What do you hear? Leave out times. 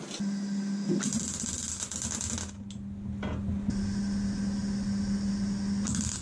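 Electric welder tack welding a steel bottom bracket shell to its mounting plates: a steady low hum.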